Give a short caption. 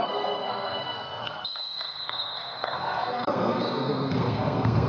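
Basketball game sounds in a gym: a ball bouncing on the hardwood court and players' voices calling out, echoing in the hall, with many short knocks and squeaks throughout.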